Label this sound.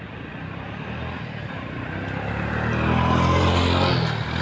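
motor vehicle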